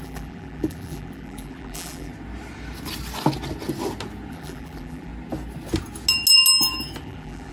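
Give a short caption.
Small items being handled and set down on a table: rustling packets and light knocks.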